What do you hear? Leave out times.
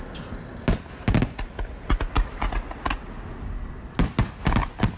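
Aerial fireworks display: shells and comets bursting in a stream of sharp bangs at irregular intervals.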